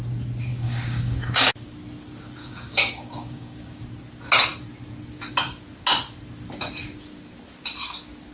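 Knives and forks clinking against a plate as a dessert is cut into: about six separate short clinks spread over several seconds. A single sharp knock just before them, about one and a half seconds in, is the loudest sound.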